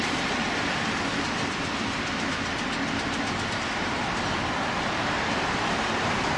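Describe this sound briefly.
ChME3 shunting diesel locomotive running as it rolls past at low speed.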